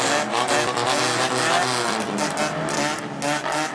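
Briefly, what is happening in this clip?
Car engines revving loudly with the pitch swinging up and down.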